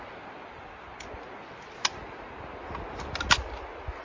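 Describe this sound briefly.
Wind on the microphone and the rustle of clothing and grass.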